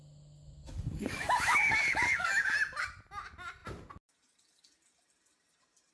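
A person breaking into loud, high-pitched laughter about a second in, with some clattering, cut off abruptly about three seconds later. Before it, a faint steady hum.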